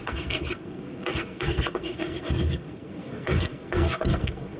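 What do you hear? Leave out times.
Chalk scratching on a chalkboard in short, irregular strokes as a formula is written out by hand.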